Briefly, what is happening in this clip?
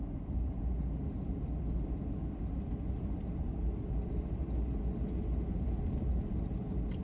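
Steady low rumble of a car driving along a road, heard from inside the cabin: engine and tyre noise without any sharp changes.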